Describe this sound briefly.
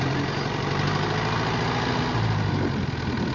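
Engine of a small tracked rice-paddy machine running as it crawls through wet stubble.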